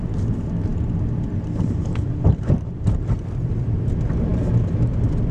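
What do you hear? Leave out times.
Car driving slowly, heard from inside the cabin: a steady low engine and road rumble.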